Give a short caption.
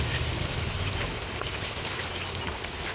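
Marinated quail pieces frying in deep oil in an iron kadai.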